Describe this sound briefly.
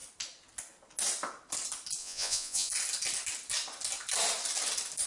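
Packaging of a small eye-mask box being opened by hand.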